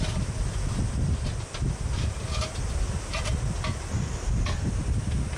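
Wind buffeting the microphone in a steady low rumble, with a few short, sharp clicks scattered through, the clearest about halfway in and near the end.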